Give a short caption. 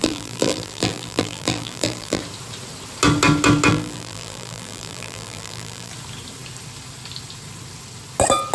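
Shrimp, carrot, sausage and peas stir-frying in a metal wok.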